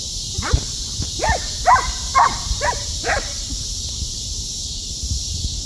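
Dogs play-fighting, giving a quick run of about six short, high yips and barks between about a half and three and a half seconds in.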